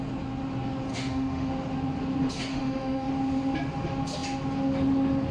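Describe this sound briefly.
Renfe 442-series electric train running: a steady electric hum over a low rumble, growing slightly louder, with a few short sharp clicks.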